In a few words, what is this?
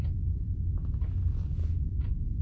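drone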